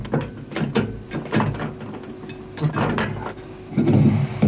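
Irregular clicks, knocks and clattering of equipment being handled, with a duller thump or two near the end and a faint steady hum beneath.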